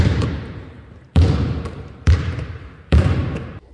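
A basketball bouncing on a hard floor four times at uneven intervals, each bounce ringing out briefly with a small rebound tap after it.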